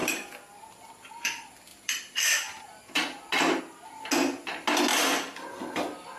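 Aluminium pressure cooker and its lid clanking as the lid is worked open: about ten sharp, irregularly spaced metal knocks, each ringing briefly.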